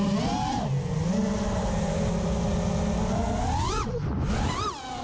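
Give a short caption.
FPV racing quadcopter's four RCX RS2206 2400kv brushless motors on 5-inch tri-blade props, buzzing and whining as the throttle changes, with rushing wind underneath.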